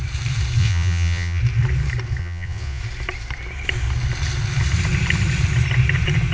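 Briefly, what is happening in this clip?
Skis sliding over groomed snow on a downhill run.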